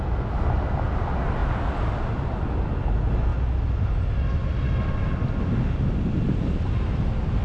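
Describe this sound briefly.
Car driving in city traffic: a steady low rumble of road and wind noise, with tyre hiss swelling and fading several times.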